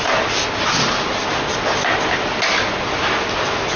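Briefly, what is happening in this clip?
Prismacolor felt-tip marker scratching across drawing paper in a few short strokes, over a faint steady hiss.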